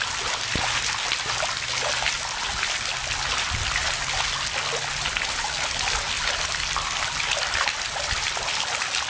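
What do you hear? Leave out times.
Water trickling and running steadily, with fine splashing like a small stream flowing over stones.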